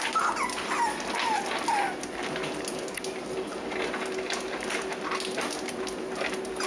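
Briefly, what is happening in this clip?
Six-week-old Cavalier King Charles Spaniel puppies whimpering and yipping in short high cries.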